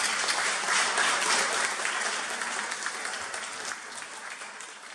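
A small audience applauding after a performance, the clapping slowly dying away toward the end.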